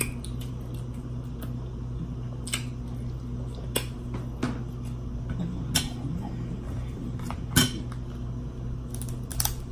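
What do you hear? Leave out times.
Scattered sharp clicks and taps of king crab leg shells and metal shears knocking against a plate as the crab legs are handled and pulled apart, over a steady low hum.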